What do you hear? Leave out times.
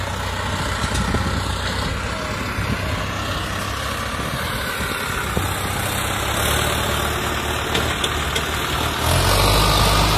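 Sonalika DI 750 tractor's diesel engine running steadily as it pulls a trolley loaded with soil through sand.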